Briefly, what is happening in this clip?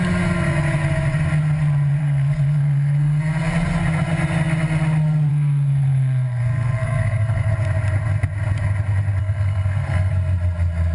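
Racing kart engine at full speed, heard from the kart's onboard camera. Its pitch rises and falls again and again as the driver accelerates and backs off through the corners, with a few sharp drops in pitch.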